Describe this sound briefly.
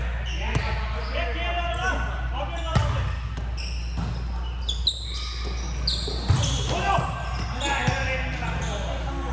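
Indoor volleyball play: a volleyball slapped by hands and hitting the court floor in sharp knocks at irregular intervals, mixed with players' voices calling out.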